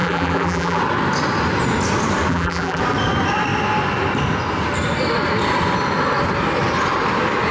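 A basketball dribbled on a gym's hardwood floor, over the steady chatter of a crowd in the bleachers, with a few short high squeaks about halfway through.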